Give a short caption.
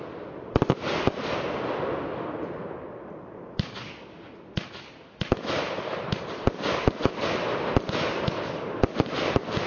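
A Double Gold Box 2.0 firework cakebox firing a rapid string of shots.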